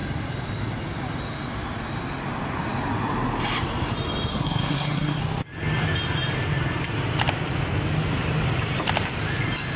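Street ambience of steady motor traffic with voices in the background, cut off abruptly about five seconds in and then resuming.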